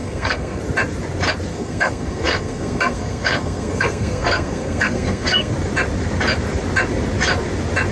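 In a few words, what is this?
ticking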